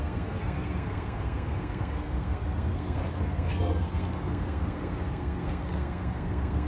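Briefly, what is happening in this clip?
Steady low rumble of city street traffic with a constant hum running beneath it.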